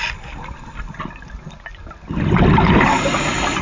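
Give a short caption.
Underwater.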